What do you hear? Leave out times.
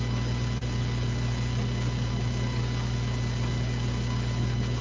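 Steady electrical hum with faint hiss, the room tone of the recording setup.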